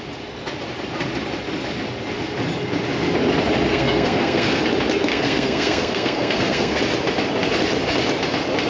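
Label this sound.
freight train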